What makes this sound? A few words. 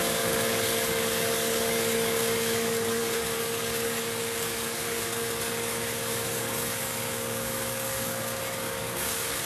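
vacuum cleaner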